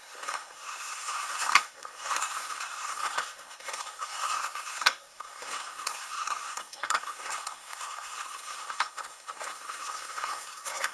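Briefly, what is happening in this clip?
Homemade coil-winding machine cranked by hand: its sewing-machine gears, turn counter and wire-laying feed clatter and click steadily as wire winds onto the coil.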